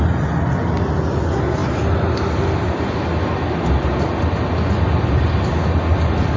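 Steady road noise heard from inside a moving car's cabin: a low rumble of tyres and engine while driving along.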